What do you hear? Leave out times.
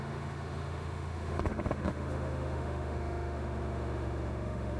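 Mercedes-Benz SLS AMG's naturally aspirated 6.2-litre V8 heard through the exhaust at the rear bumper.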